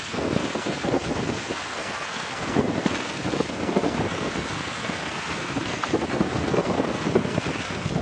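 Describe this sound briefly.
Wind buffeting the microphone of a small camera on a Weta trimaran sailing fast downwind, with water rushing and splashing past the hull.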